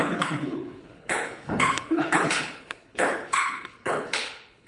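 Table tennis rally: the ball clicking off paddles and the table about twice a second, several hits leaving a brief ringing tone.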